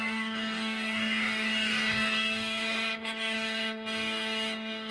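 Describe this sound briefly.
Graupner Heli-Max 60 model helicopter's two-stroke glow engine and rotor running at a steady high pitch while it hovers and flies.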